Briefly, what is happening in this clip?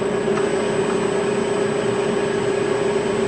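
Steady machine drone: a constant hum-like tone over an even hiss, with a faint high whistle, unchanging throughout.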